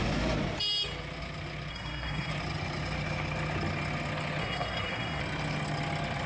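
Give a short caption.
JCB 3DX backhoe loader's diesel engine running steadily.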